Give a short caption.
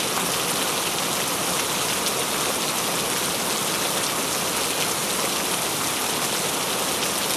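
Steady rain falling: an even, unbroken hiss with a fine patter of individual drops.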